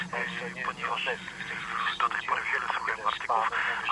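Speech: a caller's voice coming through a telephone line on a radio broadcast, sounding narrow and thin, with a steady low hum underneath for the first couple of seconds.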